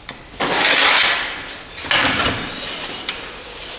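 A pencil scratching a line along an aluminium straightedge on a plywood panel for under a second, then one sharp knock about two seconds in.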